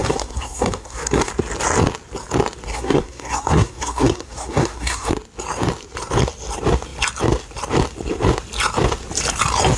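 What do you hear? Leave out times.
A person biting into and chewing a slab of compacted, snow-like crushed ice.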